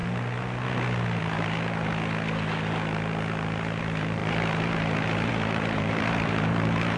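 Amphibious paddle boat's motor running with a steady drone over a hiss. Near the end the pitch drops slightly and then holds steady.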